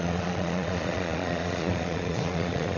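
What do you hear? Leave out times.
Heavy diesel truck loaded with concrete piles climbing a steep hairpin in low gear.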